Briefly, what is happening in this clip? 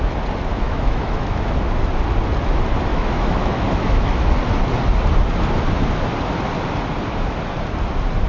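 Strong wind buffeting the microphone: a steady, gusting noise with a heavy low rumble.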